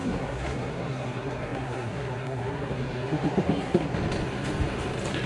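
A steady low hum in the room, with a few faint small ticks.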